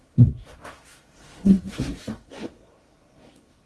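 Handling knocks from a BMW rear differential housing and a plastic drain tub being moved on a rubber mat: a sharp thump about half a second in, another a little before two seconds, then a few lighter knocks and scrapes before it goes quiet.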